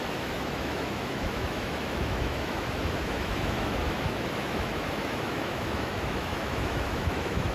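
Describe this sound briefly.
Rushing of the flooded, silt-laden Indus River in spate.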